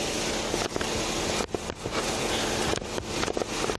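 Steady rustling and crackling noise on a body-worn police camera's microphone, with a few sharp clicks and faint muffled voices.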